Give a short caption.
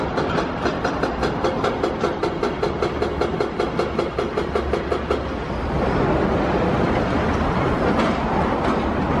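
Train running on nearby tracks.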